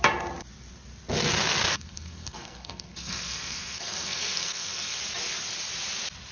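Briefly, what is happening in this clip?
Food sizzling on a hot steel flat-top griddle, with metal spatulas scraping and clacking on the plate as the food is turned.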